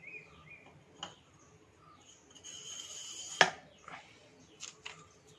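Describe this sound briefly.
Small clicks and knocks from submersible pump parts being handled and pressed onto the pump shaft.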